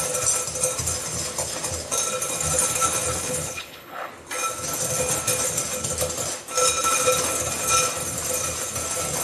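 Wire balloon whisk stirring dry custard ingredients (sugar, cornstarch, flour) in a glass bowl: a steady scraping and rustling with the wires ticking against the glass, pausing briefly about three and a half seconds in.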